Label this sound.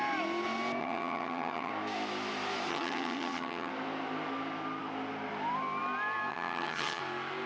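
truck engine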